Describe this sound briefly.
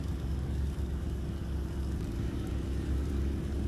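Jeep Wrangler's engine running steadily under load as it crawls up a steep, slippery rock ledge: a low, even drone.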